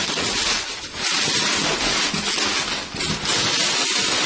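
Plastic packaging and bubble wrap rustling and crinkling as they are handled around a polystyrene box, in uneven bursts with brief lulls.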